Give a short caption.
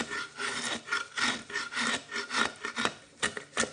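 Hand-forged draw knife, made from a leaf spring, shaving a log held in a vise.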